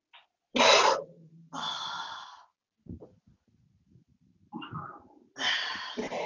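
A man breathing heavily, a series of forceful in- and out-breaths with short gaps between them, the loudest about a second in. He is straining through a painful shoulder mobility drill.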